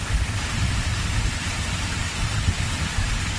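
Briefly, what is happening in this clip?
Small rocky stream tumbling over boulders into a pool: a steady rush of flowing water with a low rumble.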